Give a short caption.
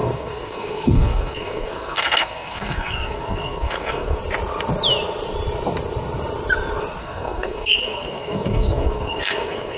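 Steady high-pitched insect chorus, with scattered short bird calls.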